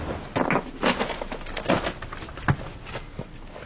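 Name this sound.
footsteps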